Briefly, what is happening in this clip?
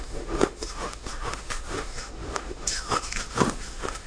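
Close-miked eating: crunchy bites into a purple coated treat dipped in green powder.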